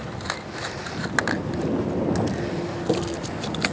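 Steady wind and water noise on a small boat at sea, with a few faint, scattered clicks and knocks.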